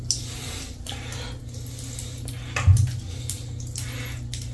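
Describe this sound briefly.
Scattered drips and small splashes in a bathtub of backed-up sewage water, about eight separate sharp ones, over a steady low hum.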